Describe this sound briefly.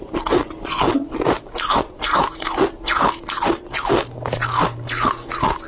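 White crushed ice being bitten and chewed close to a lapel microphone.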